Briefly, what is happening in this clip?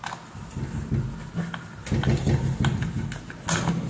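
Small clicks and light knocks of hands handling the plastic parts of an opened aquarium air pump and a screwdriver working a screw in its case.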